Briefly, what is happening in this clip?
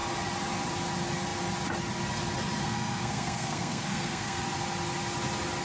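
Motorcycle tire vulcanizing press machinery running with a steady hum and several steady tones.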